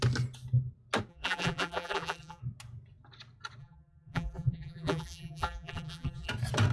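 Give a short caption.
Small, irregular clicks and taps of a precision Phillips screwdriver working the laptop CPU fan's screws, and of the plastic fan being handled and lifted out of the chassis.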